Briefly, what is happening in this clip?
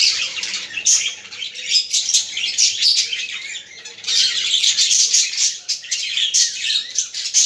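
Several caged budgerigars chattering and chirping together, a busy stream of short high chirps coming in waves.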